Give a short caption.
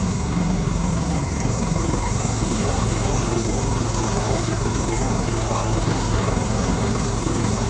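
Rima RS31G portable band sawmill running under power: its gas engine holds a steady speed while the sawhead is pushed through a log.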